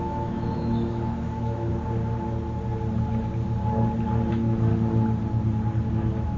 Okishimacho, Omihachiman, Shiga Prefecture, Japan - Airplane and Boat at Lake Biwa near Okishima
Small airplane and fishing boat recorded from the shore of Lake Biwa along Shiga Roiute 25 in Okishima-cho, Omihachiman CIty, Shiga Prefecture, Japan. Recorded with an Audio-Technica BP4025 stereo microphone and a Tascam DR-70D recorder.